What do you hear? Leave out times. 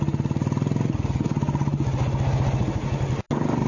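Royal Enfield Classic 350's single-cylinder engine running through an aftermarket Indori silencer on a moving motorcycle, heard close to the silencer tip: a steady string of deep exhaust thumps, the 'dug dug' beat that this silencer is fitted for.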